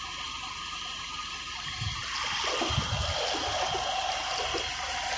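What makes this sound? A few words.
water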